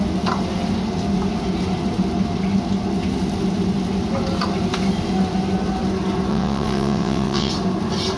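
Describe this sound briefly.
Food frying and sizzling in a wok as it is stirred and scraped with a metal ladle and spatula.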